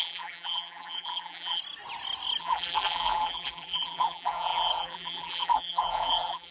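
Dusk wildlife chorus: a short, high chirping call repeats about three times a second over lower calls that swell twice in the second half, with a few sharp clicks.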